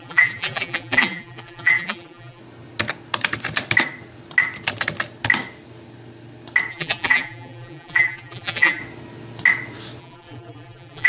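Computer keys and mouse buttons clicking in short clusters of a few quick clicks with brief pauses between them, as numbers are entered. A faint steady electrical hum runs underneath.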